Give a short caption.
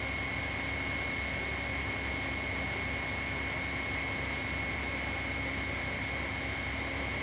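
Water rushing steadily over a river waterfall, mixed with the constant hum of a running machine that carries a steady high-pitched whine and a lower drone.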